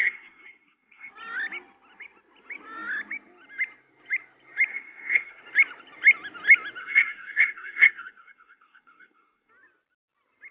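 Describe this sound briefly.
Pied avocets calling: long runs of short, clear, repeated notes.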